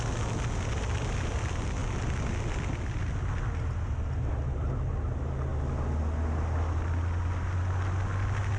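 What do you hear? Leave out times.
Yamaha FJR1300's inline-four engine running steadily with the motorcycle under way, a low drone whose pitch shifts slightly now and then, mixed with wind rush on the action camera's microphone.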